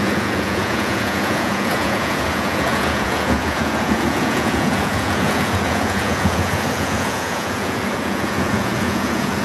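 Model railway train running around the layout: a steady rumbling hum from the locomotive and coaches on the track, with a few light clicks.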